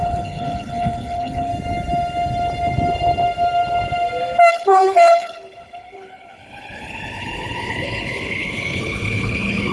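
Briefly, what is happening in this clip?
Škoda RegioPanter electric multiple unit.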